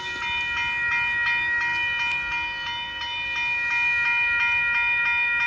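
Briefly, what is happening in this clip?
Railroad crossing warning bell ringing in quick, even, repeated dings, the signal that a train is approaching the crossing.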